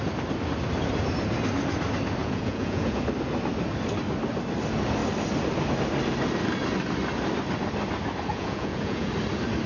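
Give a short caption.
Freight cars rolling past close by.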